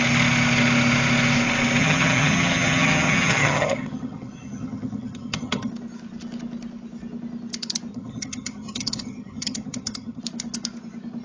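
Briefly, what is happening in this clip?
Metal lathe (a Shoptask lathe-mill combo) running and turning a steel bar down in a cut.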